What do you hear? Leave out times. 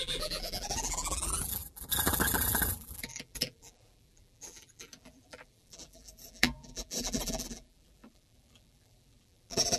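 Hand tools working a small block of boxwood.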